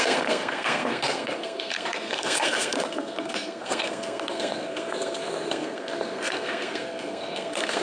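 A plastic baby feeding seat being handled and set on a wooden chair: scattered knocks, clicks and strap rustles, close together for the first few seconds and then only now and then.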